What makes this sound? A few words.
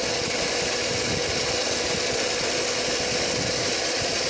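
electric scooter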